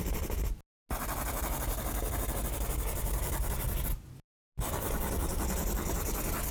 Sound effects > Objects / House appliances
Pencil scribbles/draws/writes/strokes fast for a long amount of time.